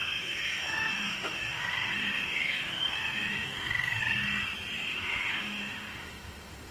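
Frogs croaking in a chorus of repeated calls over a steady high hiss. The sound drops away about six and a half seconds in.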